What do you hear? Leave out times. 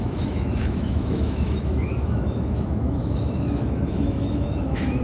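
Outdoor ambience of small birds chirping in short, repeated notes over a steady low background noise.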